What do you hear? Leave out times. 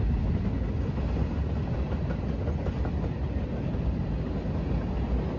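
Freight cars of a Union Pacific manifest train rolling past, a steady loud rolling noise of steel wheels on rail with clickety-clack over the rail joints and occasional sharp clanks.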